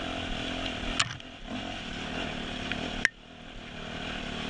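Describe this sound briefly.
Off-road dirt bike engine revving up and easing off again and again while ridden over a rough trail, with frequent sharp knocks and clatter from the bumps.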